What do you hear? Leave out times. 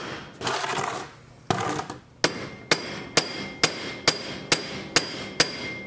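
Hammer blows on the Allen wrench set in the Hydro-Gear transmission's stuck drain plug, to shock the plug loose. A few uneven knocks and scrapes come first.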